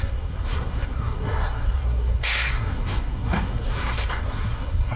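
Store background: a steady low hum with a few brief hissy rustles and one sharp click a little past halfway.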